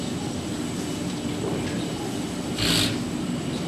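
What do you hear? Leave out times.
Passenger elevator car travelling up its shaft: a loud, steady rumble and hum.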